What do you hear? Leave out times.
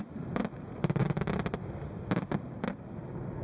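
Aerial fireworks display: a dense, continuous run of sharp bangs from bursting shells.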